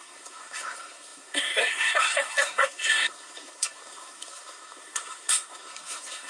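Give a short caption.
Cutlery and dishes clinking now and then, as with eating from plates or bowls.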